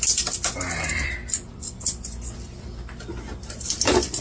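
Needle-nose pliers snipping and clicking as they work copper wire out of an electric motor: a string of sharp, uneven metal clicks.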